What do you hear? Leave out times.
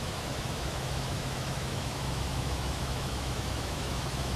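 Steady rushing of a mountain stream.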